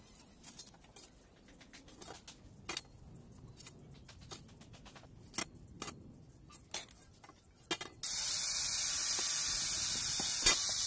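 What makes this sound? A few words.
angle grinder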